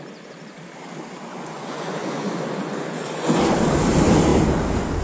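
Surf washing on a shingle beach. About three and a half seconds in it swells suddenly louder, with wind buffeting the microphone.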